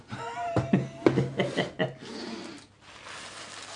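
Rolled oats poured from their bag into a kitchen scale's plastic bowl: a steady rustling hiss in the second half, with some crinkling of the bag.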